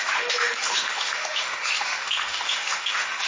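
Audience applauding, the clapping tapering off over a few seconds, with a few voices mixed in near the start.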